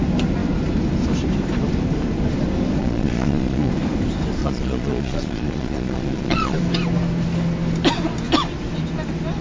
Poznan, Lawica Airport, runway - awaiting for takeoff
right after boarding a boeing 373. the pilot greets the passengers, gives details about the flight, explains safety instructions. excited conversations of those who fly for the first time and those who foresee the plane crashing. clinking safety belt buckles, gushing jet engines.
a lady coughing - she infected me with a bad clod eventually. interesting to have a recording of moment of being infected.
Bukowska, Poznań, Poland, 23 September 2012